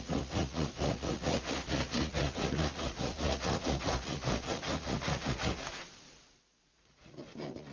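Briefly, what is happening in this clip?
A serrated bread knife saws back and forth through a stack of white sandwich bread slices to trim off the crusts, the blade rasping on the crust.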